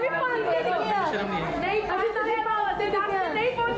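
A brief moment of silence, then several people talking over one another in lively conversation.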